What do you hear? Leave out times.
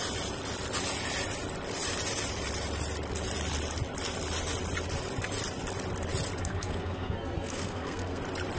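A hand in a clear plastic glove squishing and mixing rice and fried chicken in a white foam takeaway box, the glove crinkling and scraping against the food and box. A steady low hum runs underneath.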